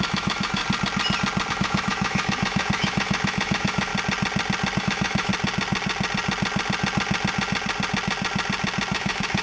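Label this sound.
small engine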